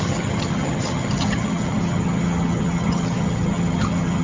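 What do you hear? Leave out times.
A steady low machine hum, with a few faint scattered clicks.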